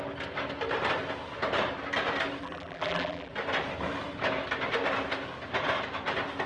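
Hydraulic excavators working: engines running under load, with irregular crunching surges as old oil palm trunks are chipped.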